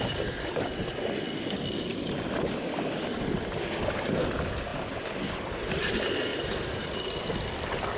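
Wind buffeting the microphone over waves and water slapping against a small boat's hull, a steady rushing noise.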